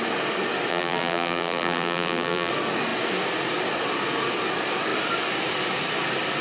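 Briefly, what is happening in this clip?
Handheld hair dryer running steadily at one speed, blowing on short hair during a blow-dry.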